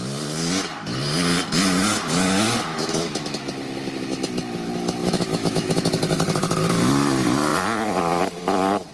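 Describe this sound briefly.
1988 Kawasaki KX500's 500 cc two-stroke single engine, fitted with an FMF Fatty expansion chamber and DEP silencer, revving hard as the bike is ridden, its pitch rising and falling with the throttle and gear changes.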